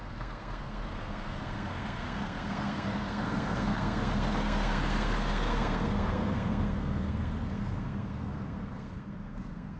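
A road vehicle driving past, its engine and tyre noise rising to a peak about five seconds in and then fading away.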